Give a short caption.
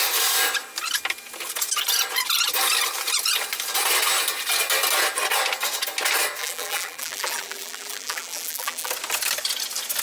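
Irregular clinks, knocks and scrapes of hands-on work in a rebar-lined foundation form: steel reinforcing bar and timber being handled and knocked against each other.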